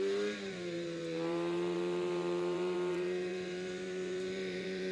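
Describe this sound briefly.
An Arctic Cat M1000 snowmobile's two-stroke engine runs hard under load in deep powder.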